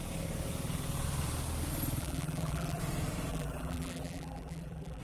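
Motor traffic passing close by on a street: motorcycle engines and a small goods truck going past, the engine hum growing louder about a second in and fading toward the end.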